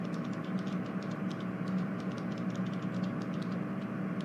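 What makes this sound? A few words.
clicking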